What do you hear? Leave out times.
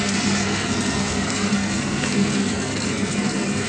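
Hot oil sizzling and bubbling steadily as balls of idli batter deep-fry into bonda, with a steady low hum underneath.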